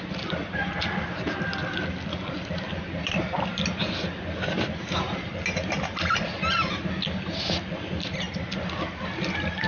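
A person eating water-soaked rice by hand from a steel bowl: wet chewing and mouth smacks, with scattered sharp clicks and the fingers working the rice in the bowl.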